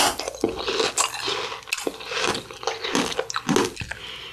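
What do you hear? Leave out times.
A person biting and chewing fresh watermelon: irregular crisp, wet crunches in clusters.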